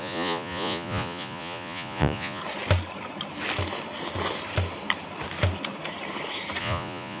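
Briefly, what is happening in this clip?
A man eating rice with his hands: chewing and smacking his lips, with his fingers scooping and scraping through the rice, heard as many short clicks and smacks over a low steady hiss.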